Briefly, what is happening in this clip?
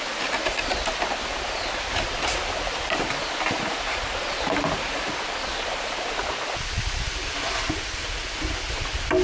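Machete chopping into a green bamboo pole.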